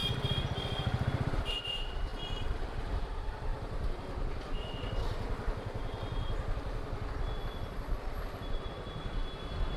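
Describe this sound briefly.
Motorcycle engines running in slow street traffic, with short horn toots from passing vehicles sounding again and again.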